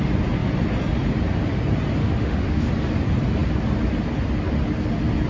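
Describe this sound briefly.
New York City subway train running on an elevated steel line, a steady low rumble as it pulls away.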